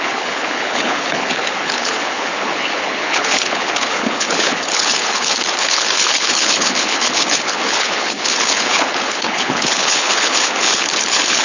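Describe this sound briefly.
Plastic food packaging crinkling and rustling in bouts as mushrooms are unwrapped and handled on a wooden cutting board, with a few sharp little clicks.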